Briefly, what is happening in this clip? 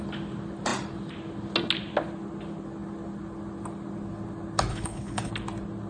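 Scattered sharp clicks at irregular intervals, a few of them in quick pairs, over a faint steady hum.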